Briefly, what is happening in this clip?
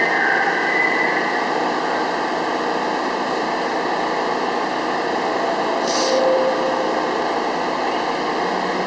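R62 subway train standing at the platform.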